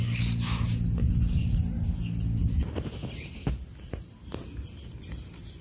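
Insects trilling steadily in a high, finely pulsing chorus, with a few sharp clicks in the second half as the fruit is handled.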